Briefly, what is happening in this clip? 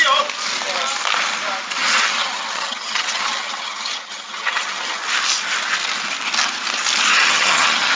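Ice hockey play on an outdoor rink: skate blades scraping and carving the ice, with sticks clacking against the puck and ice. Players call out now and then.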